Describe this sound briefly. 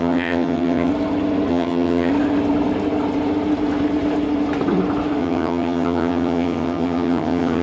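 A thin stream of freshly distilled apple brandy trickling from a copper pot still's outlet pipe into a steel funnel and glass demijohn, over a steady low hum.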